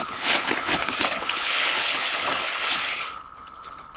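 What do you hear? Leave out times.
Scoop digging into a paper sack of chicken feed.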